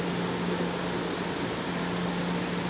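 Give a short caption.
Steady hum of a São Paulo Metro Frota I train standing at the platform, a constant low drone from its running equipment.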